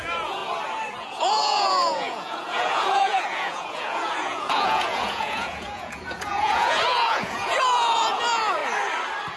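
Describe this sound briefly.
Football fans shouting as their team attacks.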